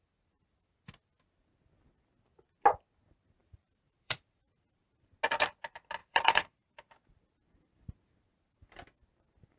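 Casino chips clicking as they are handled and stacked into a chip rack: a few single sharp clicks, then a quick run of clicks a little past the middle.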